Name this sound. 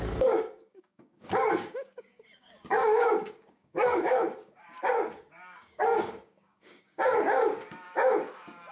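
dog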